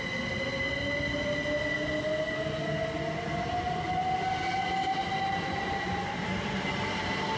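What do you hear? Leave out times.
GWR Class 387 electric multiple unit passing close by, its traction motors whining in a pitch that rises steadily as the train picks up speed, over a steady high whine and wheel-on-rail rumble.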